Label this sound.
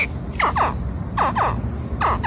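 alligator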